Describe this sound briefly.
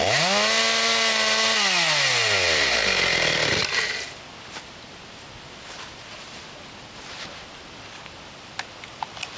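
Husqvarna two-stroke chainsaw cross-cutting a thin slice off a log at high revs, the engine note dropping and climbing back several times as the chain works through the wood.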